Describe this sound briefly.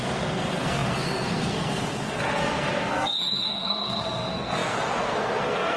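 Basketball game noise in a gym.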